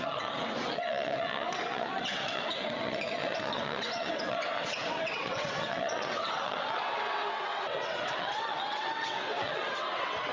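Basketball being dribbled on a gym floor, with repeated sharp bounces, under the constant chatter and calls of players and spectators.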